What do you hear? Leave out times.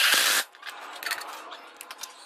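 A cordless driver running bolts into a steel plate on a gearbox, with rapid rattling and clanking bursts of metal on metal and a short rise and fall in the motor's pitch.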